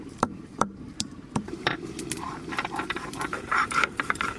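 Whole garam masala spices (cardamom pods, cinnamon) being crushed on a wet stone grinding slab with a stone muller. About six sharp knocks come roughly every half second at first. From about two seconds in, the stone grinds back and forth across the slab with a rough, rhythmic scraping.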